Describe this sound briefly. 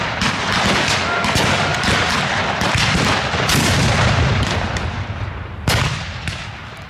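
Black-powder muskets firing blanks in a re-enacted Civil War battle: many overlapping shots in a near-continuous crackle, broken by a few brief lulls.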